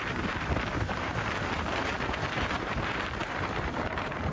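Wind rushing and buffeting over the microphone of a moving motorcycle, a steady dense rush with the bike's running noise underneath.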